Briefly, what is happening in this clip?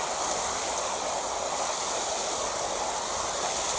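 Steady rushing outdoor noise with no distinct events.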